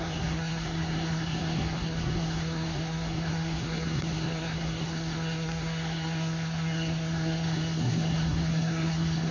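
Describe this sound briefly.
Radio-controlled Kingfisher amphibian model's motor and propeller running steadily as it taxis on the water.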